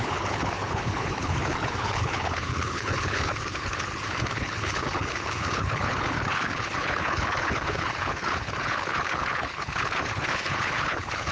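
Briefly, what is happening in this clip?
Steady engine hum and road noise from inside a vehicle travelling at speed over a bridge.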